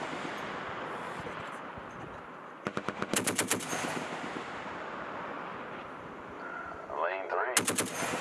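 M2 Browning .50-calibre heavy machine gun firing two short bursts, one about two and a half seconds in and one near the end. Each burst trails off into a long rolling echo.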